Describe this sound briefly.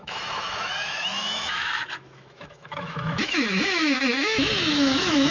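Cordless drill boring into a painted concrete-block wall with a masonry bit: several long runs of drilling, its pitch rising and falling.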